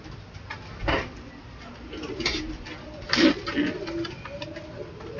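Domestic racing pigeons cooing softly: low, wavering coos begin about one and a half seconds in and go on repeatedly. A few short knocks or taps fall among them, the loudest a little past halfway.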